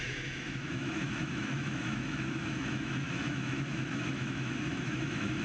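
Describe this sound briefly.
Piper PA-28-161 Warrior II's four-cylinder Lycoming engine and propeller droning steadily in cruise flight.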